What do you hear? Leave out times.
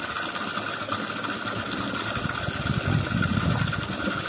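A small engine running at a steady speed.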